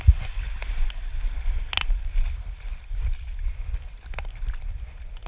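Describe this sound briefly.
Wind buffeting the microphone of a camera strapped to a running dog.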